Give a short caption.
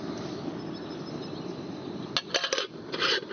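Backpacking butane canister stove being started.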